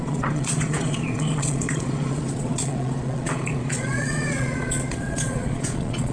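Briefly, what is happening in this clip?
Close-miked eating sounds: wet smacks, chewing and squishy ticks as fried tilapia and fermented rice are eaten by hand, over a steady low hum.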